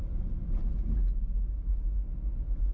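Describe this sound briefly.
A car driving through city streets: a steady low rumble of engine and road noise, with a few faint clicks along the way.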